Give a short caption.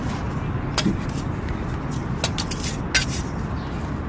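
Metal garden trowel scooping and pressing potting soil into a plastic pot: a few sharp clicks and scrapes.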